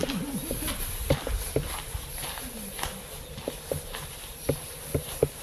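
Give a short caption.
Footsteps on a gravelly dirt floor: irregular light steps all the way through, over a faint steady high hiss.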